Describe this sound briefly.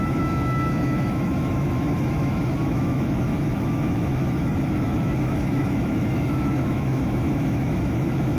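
Steady cabin drone inside a Boeing 787-8 airliner on descent: engine and airflow noise with a deep rumble underneath.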